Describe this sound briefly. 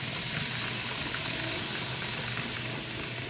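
N gauge Eurostar model train running on its track.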